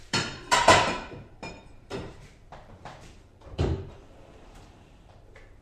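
A few scattered knocks and clatters of things being handled, the loudest a short clatter about half a second in and another knock about three and a half seconds in.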